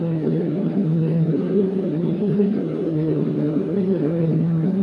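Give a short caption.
Tattoo machine running, a steady low hum with no pauses.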